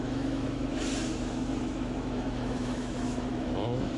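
Posho mill (maize grinding mill) running with a steady, even hum. About a second in, a brief hiss, perhaps flour or grain being handled.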